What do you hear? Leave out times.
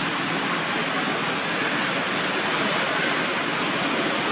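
Steady rush of muddy, rain-swollen water.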